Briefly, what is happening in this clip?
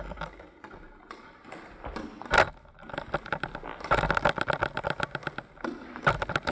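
A floorball goalie's pads and gear scraping and scuffing across a hall floor in two longer stretches, with several sharp knocks from the ball and sticks.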